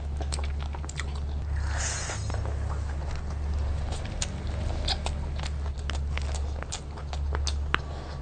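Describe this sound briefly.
Close-miked chewing and biting of a person eating fried chicken and noodles by hand, with many small wet clicks and smacks of the mouth. A steady low hum runs underneath.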